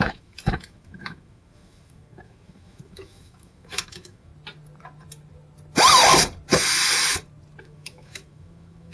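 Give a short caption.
Power drill spinning a 1/4-inch socket in four short bursts.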